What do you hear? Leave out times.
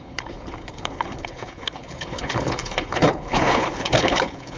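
Tornado wind buffeting a car, heard from inside the cabin, with rain and flying debris striking the windshield and body in many sharp cracks and knocks.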